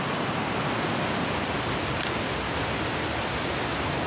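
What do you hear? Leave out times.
Steady rushing noise of water, even and unbroken.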